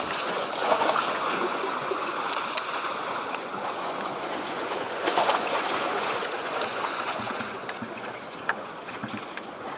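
Steady rushing of surf and wind at the shore, with a few faint clicks.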